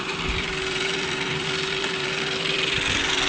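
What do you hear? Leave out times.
Electric garden shredder running with a steady motor whine, its cutter grinding up branches pushed into the hopper.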